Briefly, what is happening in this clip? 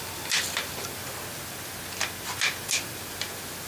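Plastic clicks and rubbing as a pistol-grip trigger handle is fitted onto an aerosol spray can.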